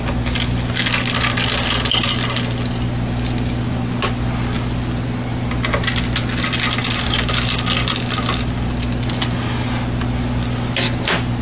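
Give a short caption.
Spring-loaded screws being undone from the back of a graphics card's heatsink mount.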